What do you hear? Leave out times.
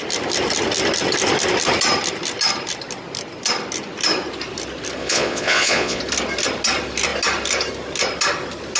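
Scaffold ratchet spanner working the nut of a steel scaffold coupler.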